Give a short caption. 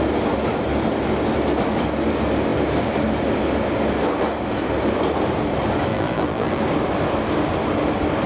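Diesel railcar running on rails, its engine and wheel-on-rail noise heard from the cab and closed in by tunnel walls.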